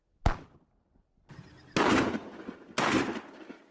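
Shotguns firing at flying ducks: a sharp, loud shot about half a second in, then two more shots about a second apart, each trailing off longer.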